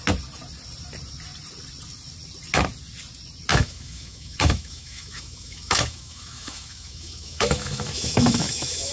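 Machete chopping through a green bamboo pole: six sharp chops about a second or so apart, followed by a few lighter knocks.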